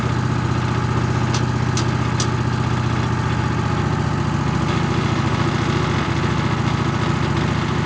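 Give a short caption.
Wood-Mizer LX150 band sawmill running.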